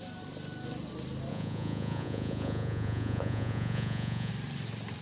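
Sliced onion, carrot and capsicum sizzling in butter in a steel pot while they are stirred with a wooden spatula, over a low steady hum. A single sharp tick about three and a half seconds in.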